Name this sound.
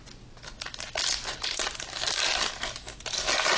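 foil wrapper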